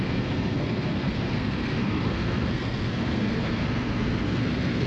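Riding noise from a BMW S1000RR at speed: a steady rush of wind over the microphone, with the engine's low hum running underneath.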